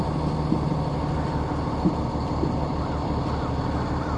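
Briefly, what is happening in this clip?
School bus diesel engine idling with a steady low throb, the bus stopped with its door open.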